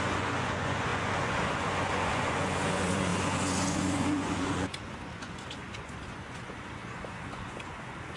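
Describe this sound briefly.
Road traffic on a multi-lane avenue.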